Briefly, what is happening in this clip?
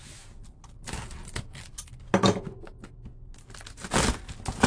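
Packing tape on a cardboard shipping box being cut with scissors and torn off, with irregular crinkling and rustling of tape and cardboard.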